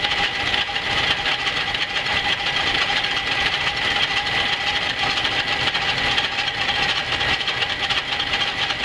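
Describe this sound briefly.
Antique Rockford metal lathe running under power feed, its cutting tool facing a steel plate spinning in the chuck. The noise is steady, with a constant whine through it.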